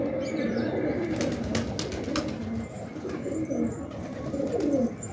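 A flock of domestic pigeons cooing together in an overlapping low, warbling chorus. A few sharp clicks come about a second and a half to two and a half seconds in.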